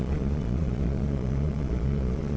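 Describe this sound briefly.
Cabin noise of an Embraer 175 regional jet on its takeoff roll and initial climb: its turbofan engines at takeoff thrust give a steady drone with a faint high whine.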